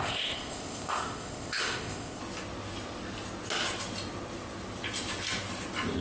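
Small plastic accessories and cardboard packaging being handled: about five sharp clicks and rattles, the first the loudest, then lighter ticking and rustling near the end.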